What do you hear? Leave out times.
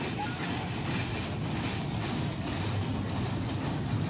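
Small dragon kiddie roller coaster running its track: the train of cars rumbling and clattering along the steel rails, with many small clicks and knocks.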